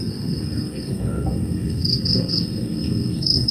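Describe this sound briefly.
Crickets chirping in short runs of two or three high chirps.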